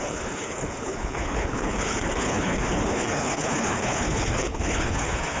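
Ocean surf breaking and washing over a shallow beach, a steady wash of noise that grows brighter and a little louder about one and a half seconds in, with wind buffeting the microphone.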